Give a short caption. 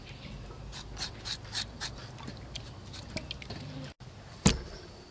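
Knife cutting and scraping wet raw pork skin and fat: a run of faint, irregular wet clicks and squishes.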